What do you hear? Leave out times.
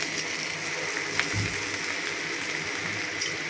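Urad dal batter balls deep-frying in hot oil in a kadhai.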